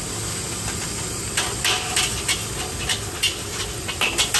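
Street noise: a steady low rumble of engines, with a run of irregular sharp clinks and knocks starting about one and a half seconds in.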